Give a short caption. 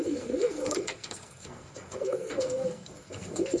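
Domestic pigeons cooing.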